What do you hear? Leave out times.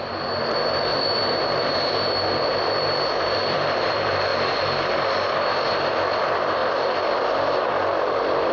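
Transall C-160D's two Rolls-Royce Tyne turboprops going to takeoff power.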